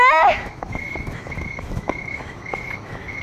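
A single loud shouted call from a person, rising in pitch and about half a second long, near the start. After it, crickets chirp in short, steady bursts.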